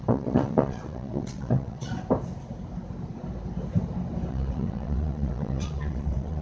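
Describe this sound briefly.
Steady low rumble of a moving passenger train heard from inside the coach.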